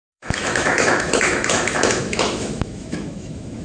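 A small audience applauding, with the claps starting about half a second in and dying away just before three seconds in, ending on one sharp click. Quiet room tone follows.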